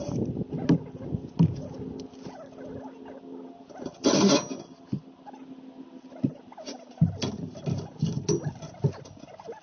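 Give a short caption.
Crinkling and scraping of plastic ground sheeting with scattered knocks and clicks as PVC drain pipe and fittings are handled.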